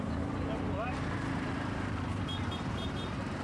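Busy street ambience: a steady hum of car and motor-rickshaw traffic with voices in the background, including a brief raised call about a second in and a few short high pips a little later.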